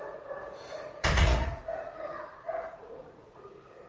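A single loud, deep thump a little over a second in, with only faint background noise around it.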